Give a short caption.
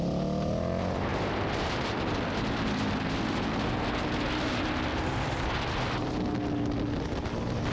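KTM 1290 Super Duke's V-twin engine with an Akrapovič titanium full exhaust, heard from the rider's position over wind rush on the microphone. The engine note rises and falls with the throttle.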